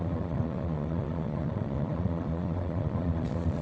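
Volvo 460 truck's diesel engine idling, a steady low rumble heard inside the cab.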